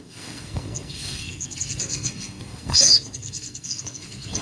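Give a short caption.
Sunbird (sogon) singing.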